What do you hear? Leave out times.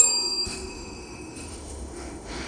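A chrome desk bell struck by a beagle's paw to ask for a treat.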